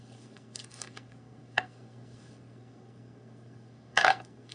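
Small ration items being set down on a plastic compartment tray: a light tap about two seconds in, then a sharp clatter near the end as something hard lands in the tray.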